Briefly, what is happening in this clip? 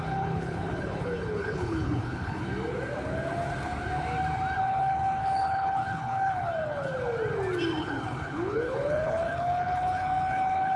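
Fire truck siren wailing.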